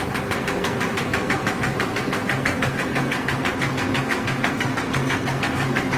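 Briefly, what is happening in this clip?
V-bottom paper bag machine running, feeding a kraft paper web off the roll through its rollers, with a fast, even mechanical clatter over a steady pulsing hum.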